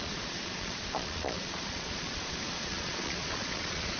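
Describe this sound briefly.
Steady hiss of wind on the microphone, with a few light clicks and taps from handling a spinning reel.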